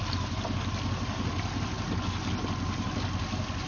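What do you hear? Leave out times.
MasterCraft MCX 350 V8 inboard idling steadily while it draws antifreeze from buckets through its cooling system during winterizing.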